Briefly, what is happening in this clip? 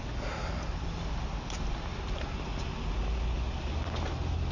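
Street traffic noise.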